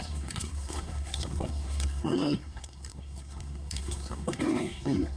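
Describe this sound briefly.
Close chewing and wet mouth sounds of people eating buffalo curry and rice by hand, over a steady low hum.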